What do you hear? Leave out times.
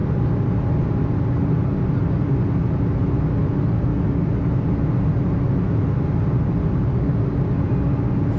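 Steady cabin noise inside an Embraer E190 in flight: its General Electric CF34 turbofans and the airflow make an even, deep rush with a steady low hum.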